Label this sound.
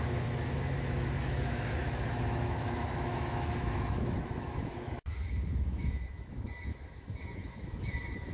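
train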